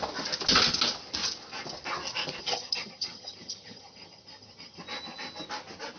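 Excited dogs panting and moving about, with many short irregular clicks and rustles and one sharp knock about half a second in.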